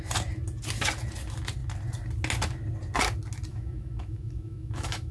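Paper cash envelopes and banknotes being handled: a few scattered light rustles and clicks over a low steady hum.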